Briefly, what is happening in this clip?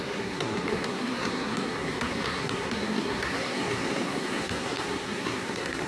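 HO scale model train running on the track: a steady low motor hum with scattered light clicks throughout.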